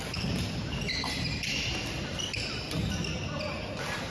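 Badminton rally on a wooden gym floor: sharp racket strikes on the shuttlecock every second or so, short high sneaker squeaks from the players' footwork, and dull footfalls, all echoing in a large hall.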